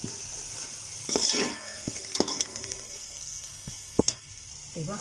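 Spice masala sizzling in hot oil in a steel pot while a slotted steel spoon stirs and scrapes through it, with a few sharp clinks of the spoon against the pot.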